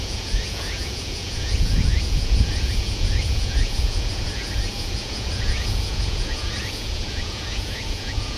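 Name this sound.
cicadas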